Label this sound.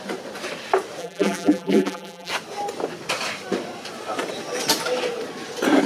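clicks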